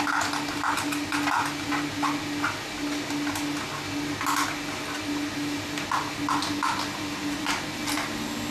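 Irregular clicks and taps of hard 3D-printed plastic parts being handled and pulled apart, over a steady low hum.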